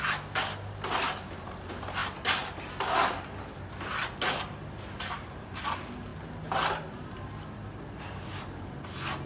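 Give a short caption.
A plasterer's trowel scraping and tapping against a wall as cement plaster is worked on: about fifteen short, irregular scrapes. A steady low hum runs underneath.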